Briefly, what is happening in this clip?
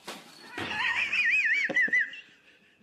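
Domestic cat hissing and yowling.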